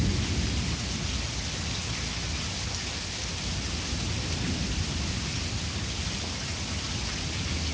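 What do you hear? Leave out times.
Heavy rain pouring down in a steady hiss, with low rumbles of thunder rolling in several times.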